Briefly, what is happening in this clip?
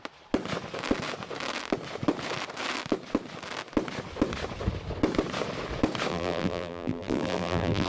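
Multi-calibre firework cake firing: a rapid, irregular series of sharp shots and bursts with hissing between them.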